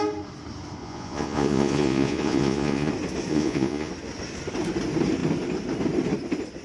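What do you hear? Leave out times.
Diesel-hauled passenger train.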